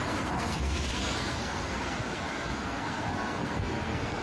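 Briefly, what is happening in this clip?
Cars passing on a wet city street, tyre hiss swelling and fading as each goes by.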